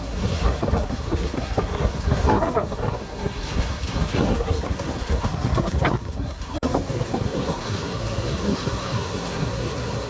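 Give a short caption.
Steady loud rumble of airport ramp noise from running jet aircraft engines and ground equipment.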